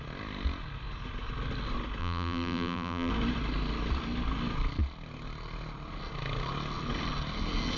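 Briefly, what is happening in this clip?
KTM 300 XC-W TPI's two-stroke single-cylinder engine running under load as the bike picks its way up rocky trail.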